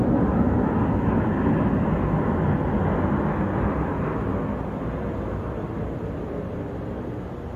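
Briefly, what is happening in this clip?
A Southwest Airlines Boeing 737 jet airliner on approach passes overhead.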